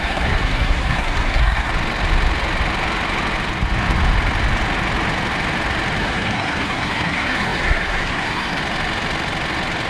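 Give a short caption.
An engine idling steadily under a constant rushing noise, with a low rumble.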